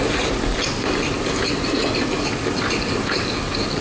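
A person chewing a mouthful of lean beef brisket with the mouth closed: faint, soft mouth sounds with scattered small clicks.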